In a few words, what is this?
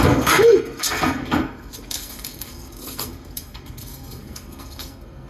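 presser foot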